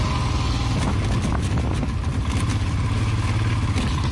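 Motorcycle engine running steadily as the bike rides a rough gravel track, heard from on board the bike.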